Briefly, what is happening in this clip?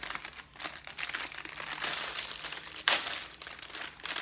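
A spoon clinks a few times against a ceramic soup bowl.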